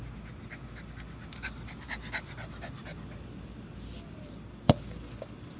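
Small Corgi–Chihuahua mix dog panting, with scattered small clicks and one sharp click about four and a half seconds in.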